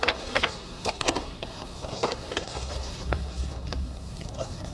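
Sheets of paper rustling and being handled at a lectern, a series of short crinkles and rustles with a few sharp clicks.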